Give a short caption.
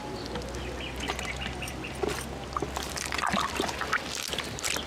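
Muddy water in a dug hole splashing and squelching in short irregular bursts, among eel-like fish in the mud.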